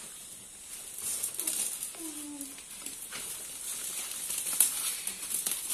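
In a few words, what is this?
plastic sack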